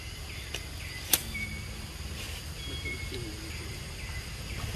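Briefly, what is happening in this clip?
Outdoor ambience.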